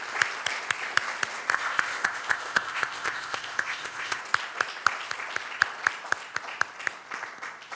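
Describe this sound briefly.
Audience applauding.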